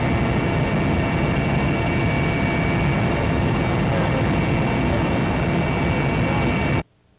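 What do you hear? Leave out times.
Helicopter cabin noise in flight: engines and rotor running steadily with a constant whine.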